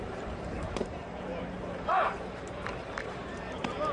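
Ballpark crowd background. About a second in, a pitched baseball lands with one sharp pop. About a second later a single voice gives a short loud shout, the loudest sound, and a few faint clicks follow; the pitch counts as a strike.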